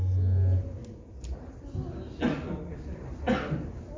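A low, held note from the ensemble's amplified instruments cuts off sharply about a second in. In the quieter hall that follows, someone coughs twice.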